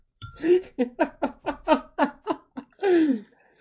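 A man laughing: a quick run of short, high-pitched 'ha' sounds, ending in a longer falling laugh.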